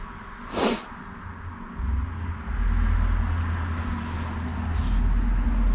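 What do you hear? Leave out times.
Handling sounds at a workbench as a bead of RTV sealant is laid around the bolt holes of a steel differential cover: low rumbling in irregular bursts under a faint steady hum.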